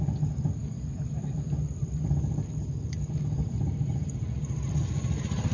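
Steady high-pitched chorus of insects, typical of crickets, with a car's engine running low and steady underneath.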